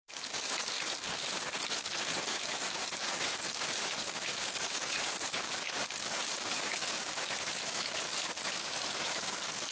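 Heavy rain pouring onto waterlogged ground: a steady dense hiss dotted with many small drop splashes, starting after a brief silent gap.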